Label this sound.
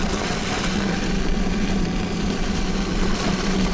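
electric unicycle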